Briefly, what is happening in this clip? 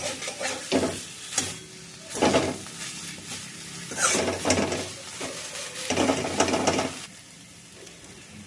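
A plastic spatula stirs and scrapes a thick paste of ground raw banana peel around a coated wok as it fries in oil, in repeated scraping strokes over a light sizzle.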